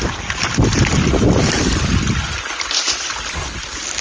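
Wind buffeting the microphone over the handling of sticks and mud at a beaver dam, with one sharp knock just under a second in.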